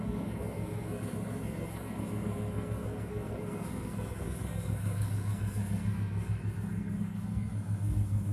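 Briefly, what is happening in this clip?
Riding lawn mower engine running steadily while mowing.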